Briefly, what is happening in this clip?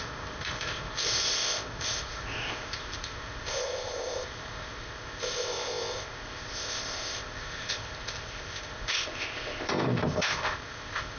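A few short hisses of Tri-Flow aerosol lubricant sprayed into a seized Johnson 15 hp outboard's powerhead to free it up.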